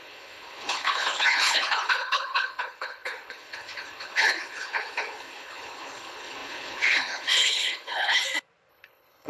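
A person laughing off-camera in short, quick pulses, with a louder stretch about seven seconds in; the sound drops out about a second before the end.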